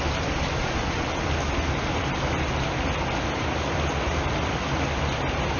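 Steady, even rushing water-like noise, like rain or a stream, from a water sound sculpture, with a low hum underneath.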